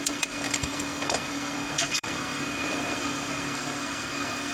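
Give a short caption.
Scattered small metallic clicks and taps of a screwdriver and carburetor parts being handled on a steel workbench while the accelerator pump jet cluster is fitted, over a steady low hum.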